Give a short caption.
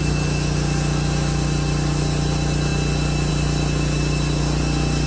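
Hud-Son Oscar 336 portable bandsaw mill's gas engine running steadily.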